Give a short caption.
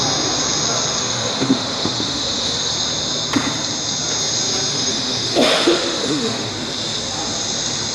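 Crickets chirping in a steady high chorus throughout, with a few thuds of bare feet on the wooden stage floor.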